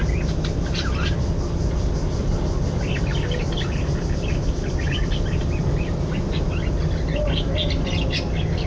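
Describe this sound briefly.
A flock of budgerigars chattering: many short, overlapping chirps throughout, over a steady low hum.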